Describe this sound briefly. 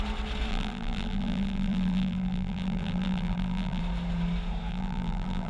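Kawasaki Z750's inline-four engine heard on board under riding load.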